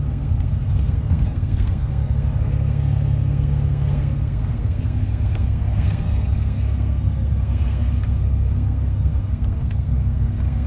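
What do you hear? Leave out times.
Double-decker bus's diesel engine and running gear rumbling steadily from inside the bus as it drives, the engine note shifting a few times as it speeds up and eases off.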